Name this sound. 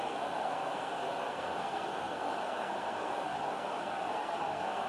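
river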